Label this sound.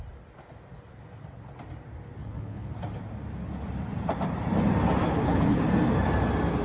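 diesel train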